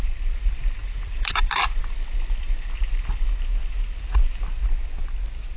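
Low wind rumble on the microphone of a camera carried on a pole by a walking hiker. A sharp double knock comes about a second in, and faint ticks are scattered through the rest.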